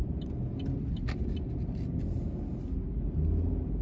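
Car cabin noise while driving: a steady low rumble from the engine and tyres on the road, with a few light clicks.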